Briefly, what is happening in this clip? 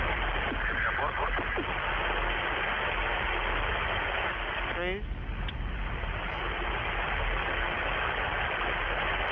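Steady hiss of an open broadcast or radio audio feed.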